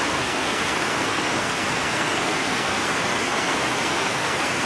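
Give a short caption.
Mountain stream rushing over a bedrock slab.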